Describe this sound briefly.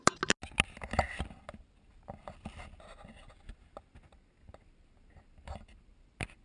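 Handling noise from hands working a metal license plate relocation bracket close to the microphone.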